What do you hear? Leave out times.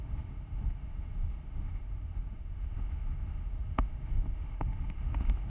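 Wind buffeting the action camera's microphone.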